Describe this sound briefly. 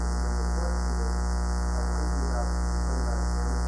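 Steady low electrical mains hum running unchanged, with no other clear sound above it.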